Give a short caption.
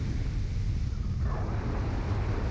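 Heavy wind buffeting the microphone of a camera mounted on a floatplane ultralight trike's wing during an engine-off glide, a steady low rumble with gusts that rise and fall.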